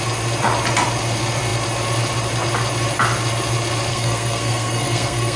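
A hen's egg being cracked against the edge of a bowl: a sharp tap about a second in and a louder tap a little after three seconds. A steady low hum runs underneath.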